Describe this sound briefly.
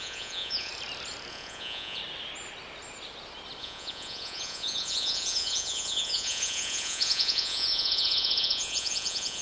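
Several songbirds singing and chirping together.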